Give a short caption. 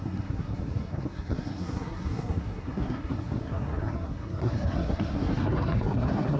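Bass boat's outboard motor running at speed, with wind buffeting the microphone.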